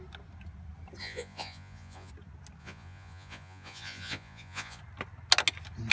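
Metal hand tools clicking and clinking against engine parts under a car's hood as a spring hose clamp is worked on, over a steady low rumble. The sharpest clicks come near the end.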